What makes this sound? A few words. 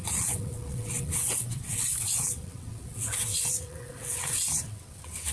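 cards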